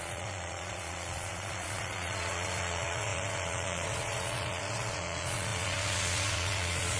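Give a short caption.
Parkside PRDSP 20-Li A1 cordless backpack sprayer's electric pump humming steadily under the hiss of water spraying from the nozzle.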